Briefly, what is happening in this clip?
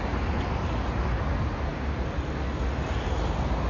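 Steady road traffic on a wide multi-lane avenue: cars and pickups passing close by, a continuous rumble of engines and tyres.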